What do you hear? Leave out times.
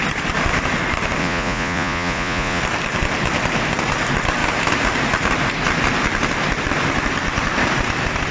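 Firecrackers and fountain fireworks going off in a dense, continuous crackling barrage.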